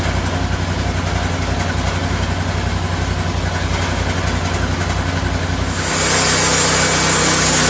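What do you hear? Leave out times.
Bandsaw sawmill's gas engine idling with an even low pulse and a few light clicks.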